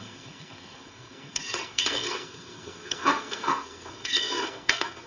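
A spoon stirring and scraping through vegetables and yogurt in an aluminium pressure cooker on the heat, with a faint sizzle underneath. A run of uneven scraping strokes starts about one and a half seconds in.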